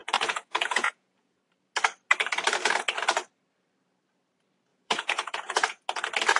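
Typing on a computer keyboard: quick runs of key clicks in several bursts, with a pause of about a second and a half midway.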